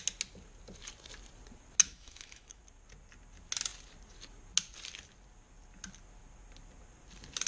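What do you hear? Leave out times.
Hand socket ratchet clicking as it undoes the M8 bolts of a motorcycle engine's alternator casing.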